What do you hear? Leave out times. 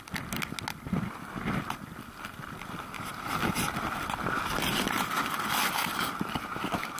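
Strong gusty wind buffeting the microphone.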